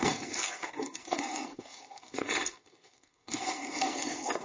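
Packing tape tearing as a cardboard box's flaps are pulled open, with a sharp snap about a quarter second in. After a short pause, cardboard and packing material rustle and crinkle near the end, then stop abruptly.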